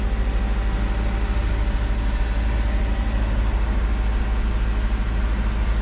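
A boat's engine running at a constant speed, a steady low drone heard from inside the cabin.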